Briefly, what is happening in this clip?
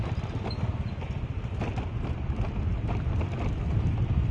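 Scooter engine running steadily at low riding speed on a rough dirt track, with tyre and wind noise and occasional knocks and rattles over the bumps.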